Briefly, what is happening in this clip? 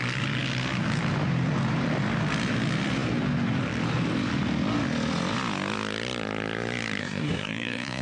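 Several motocross bikes racing, their engines revving up and down in overlapping rising and falling whines.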